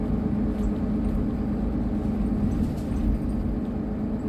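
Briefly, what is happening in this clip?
Solaris Urbino 18 III articulated city bus standing with its diesel engine idling: a steady low hum.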